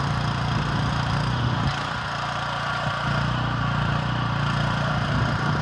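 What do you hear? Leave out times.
Kellfri towable backhoe's 9 hp petrol engine running steadily while the backhoe digs.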